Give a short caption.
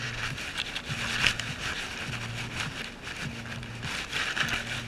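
Grass blades brushing and crackling against a GoPro camera strapped to a dog as it noses through the grass, with scattered clicks.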